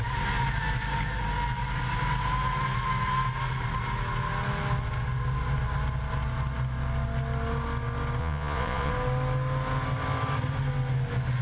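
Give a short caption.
Volvo 855 race car's inline five-cylinder engine heard from inside the caged cabin, running hard through the laps with a heavy low rumble.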